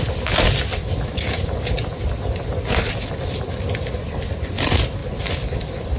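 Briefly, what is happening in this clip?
Parakeets calling with short harsh squawks.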